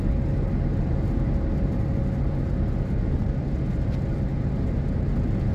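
Car driving at highway speed, heard from inside the cabin: a steady low rumble of tyres on asphalt and engine noise.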